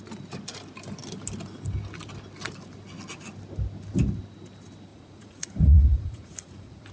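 Bearded dragon biting and crunching leafy greens: an irregular string of short, crisp clicks. Two dull low thumps come about 4 and 6 seconds in, the second the loudest.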